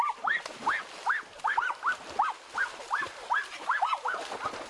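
Rapid high-pitched animal yelps, about three a second, each call rising and falling in pitch, going on without a break.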